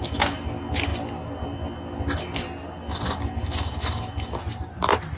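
Pen tips scratching on paper in short strokes, then two sharp clicks near the end as plastic pens are set down.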